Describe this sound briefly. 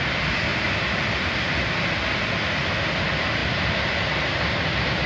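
Giant commercial air-conditioner outdoor units running behind a louvered wall: a loud, steady rush of fan noise with a faint high whine in it.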